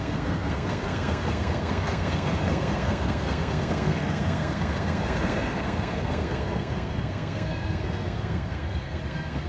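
Freight train's hopper cars rolling past close by, steel wheels running steadily on the rails.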